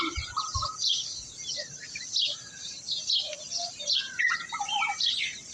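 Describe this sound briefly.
Small birds chirping: short high chirps repeat throughout.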